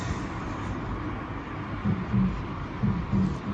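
Caran d'Ache Dunas fountain pen with a fine nib writing on plain copy paper: the nib gives a faint, soft scratch as letters are written out.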